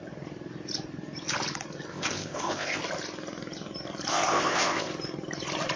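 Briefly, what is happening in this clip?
Water splashing and sloshing as a person wades through shallow floodwater and handles a bamboo fish trap, with scattered sharp clicks and knocks and a faint steady low hum underneath.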